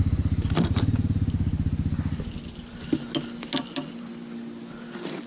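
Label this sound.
ATV engine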